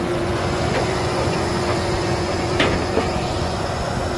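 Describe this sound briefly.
Diesel engines of a Cat 312B excavator and a loaded dump truck running, with a steady whine over the engine rumble and a few sharp knocks of the digging work.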